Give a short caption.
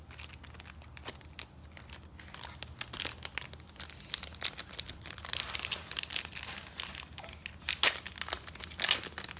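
Foil wrapper of a Match Attax card pack crinkling as it is handled and torn open. It starts with a few faint crackles.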